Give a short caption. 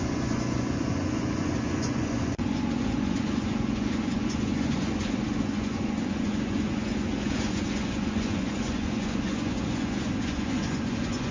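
MSRTC bus diesel engine running steadily as the bus travels, heard from inside the cabin.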